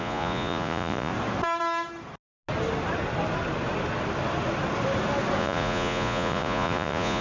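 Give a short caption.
Busy bus-stand ambience: vehicle engines running, horns honking several times and a steady murmur of voices. Three short silent breaks split it into separate stretches.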